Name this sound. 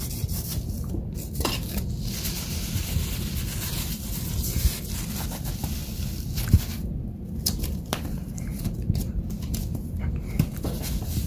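feather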